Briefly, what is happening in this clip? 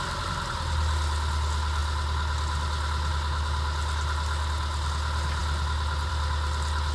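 A hire cruiser's inboard diesel engine running steadily under way, a low hum heard from the helm.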